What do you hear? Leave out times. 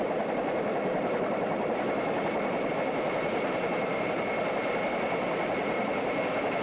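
UH-1 Huey helicopter in flight: a steady drone of engine and rotor with a thin high whine held throughout.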